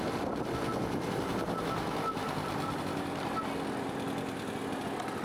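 Small motor scooter engines running at low speed as the scooters ride slowly and pull in to the curb.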